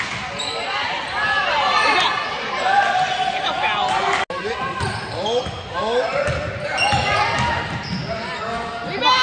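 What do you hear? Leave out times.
Basketball game sounds on a hardwood gym court: sneakers squeaking in short, repeated chirps and a basketball bouncing, with indistinct voices calling out.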